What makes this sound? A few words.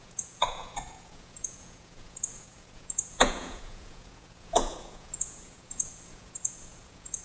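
computer mouse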